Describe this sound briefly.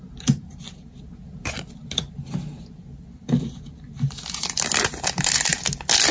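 Yu-Gi-Oh trading cards being handled by hand: a run of separate sharp clicks and snaps as cards are flicked and set down.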